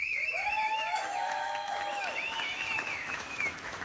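Audience applauding and cheering, with voices calling out and a high, warbling whistle held twice over the clapping.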